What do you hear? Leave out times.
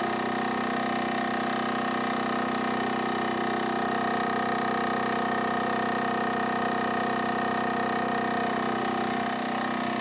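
2 kW military diesel generator set running steadily under load.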